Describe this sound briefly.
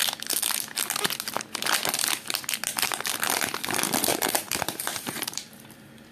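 Foil Yu-Gi-Oh booster pack wrapper being torn open and crinkled as the cards are pulled out.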